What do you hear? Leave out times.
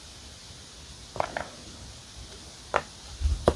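A marshmallow-filled s'more cookie being pulled apart and broken by hand: scattered sharp crackles and ticks of crumbling cookie.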